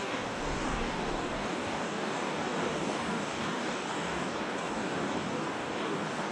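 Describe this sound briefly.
Steady rushing of a fast-flowing river running over riffles.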